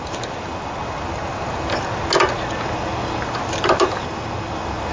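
A screwdriver working the screws of the metal diaphragm cover on a Briggs & Stratton twin-cylinder carburetor: a few sharp metal clicks, a close pair about two seconds in and another about four seconds in, over a steady hiss of wind.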